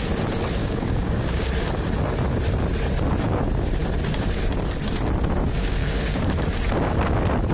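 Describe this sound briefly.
Open army-style jeep driving steadily over a dirt track: engine and tyre noise mixed with wind buffeting the microphone.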